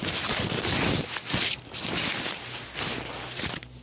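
Soundboard dust cover rustling and crinkling as it is folded up by hand, easing off near the end.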